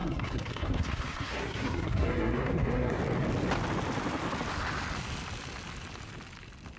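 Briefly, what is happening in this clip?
Dust devil gusting over the microphone.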